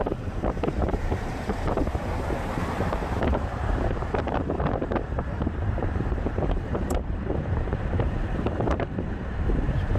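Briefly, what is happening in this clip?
Steady low rumble of a moving car, with wind buffeting the microphone.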